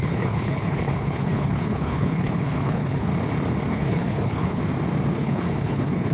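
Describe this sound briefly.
Motorcycle engine running steadily while riding, with wind and road noise rushing over the microphone.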